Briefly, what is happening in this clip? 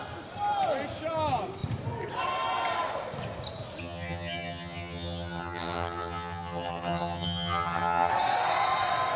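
Indoor volleyball rally in a large, echoing sports hall: the ball being struck and thudding.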